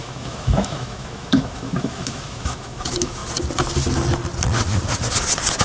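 Irregular small clicks and light knocks, a few sharp ones early and coming more often toward the end, over a faint low hum.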